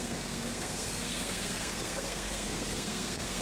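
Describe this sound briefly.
Stuffed, string-tied beef roll sizzling steadily in oil on a cast-iron grill pan over a gas flame, with a few light clicks.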